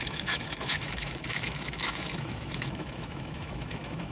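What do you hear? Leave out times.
A foil Pokémon booster pack wrapper is crinkled and torn open.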